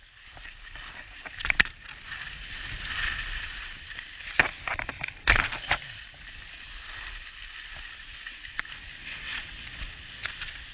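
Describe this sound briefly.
Skis sliding and scraping over packed snow with wind rushing on an action camera's microphone, broken by frequent sharp knocks and thumps.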